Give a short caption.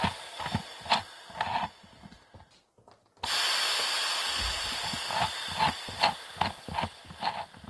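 3D-printed opposed-piston compressed-air engine at 20 psi.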